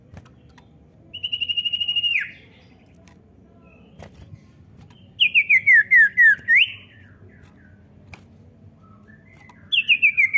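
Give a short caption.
Common iora singing.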